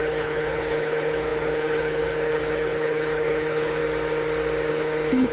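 Ventilation fan humming steadily, a constant drone with several fixed tones, and one brief louder blip about four and a half seconds in.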